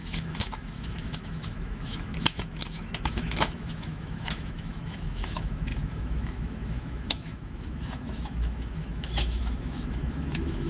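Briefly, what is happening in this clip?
A deck of tarot cards being shuffled by hand and dealt out onto the table: long runs of quick, crisp card clicks that come in spurts with short pauses between.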